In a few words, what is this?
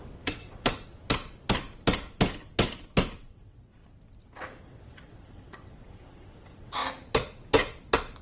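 hammer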